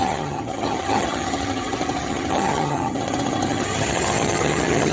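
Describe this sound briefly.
Pioneer P41 66 cc two-stroke chainsaw engine running on a freshly rebuilt carburetor. It is revved up and let back down several times.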